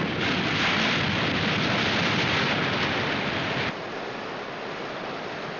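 Floodwater rushing down a river: a loud, steady rush of churning water that starts just after the beginning and drops suddenly to a quieter, steady rush a little over three and a half seconds in.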